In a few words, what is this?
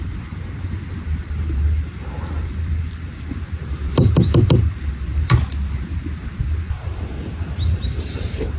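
knocking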